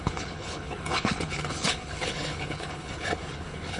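Packaging and photo cards being handled: short rustles and a few sharp clicks, the loudest about two seconds in.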